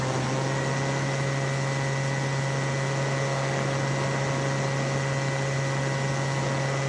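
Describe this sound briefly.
Paramotor engine starting up in flight.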